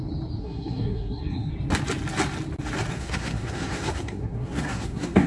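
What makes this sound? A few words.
plastic bag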